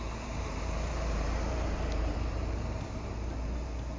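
Semi-truck hauling a flatbed trailer of brine tanks driving past, its engine and tyre noise swelling to a peak about halfway through and then easing off.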